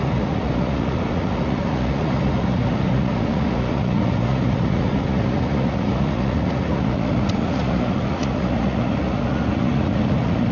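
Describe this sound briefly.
Steady low vehicle rumble heard from inside a car's cabin.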